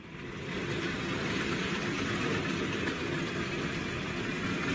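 Hornby Dublo Co-Co diesel locomotive model's ring-field electric motor running as it pulls away with a rake of wagons, the wheels rolling over metal track. The sound comes up about half a second in, then holds steady.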